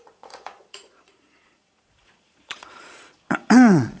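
Light clicks and handling noise as a flash sync cable is plugged into a studio flash head, with a quiet gap in the middle. Near the end a man makes a short, loud vocal sound that falls in pitch.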